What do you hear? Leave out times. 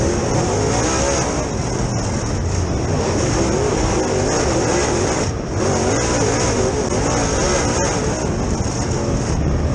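Super Late Model dirt race car's V8 engine at racing speed, heard from inside the cockpit. Its pitch rises and falls as the throttle comes on and off through the turns.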